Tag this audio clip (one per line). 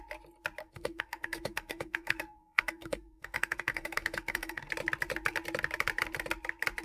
mechanical
type
keystroke